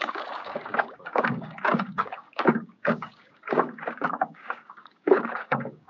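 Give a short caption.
Stand-up paddle strokes in lake water.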